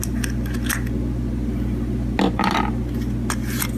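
Small plastic toy parts and a folded paper leaflet handled and pulled out of a Kinder Surprise's yellow plastic capsule: a few scattered light clicks, with a denser patch of clicking and rustling a little past halfway.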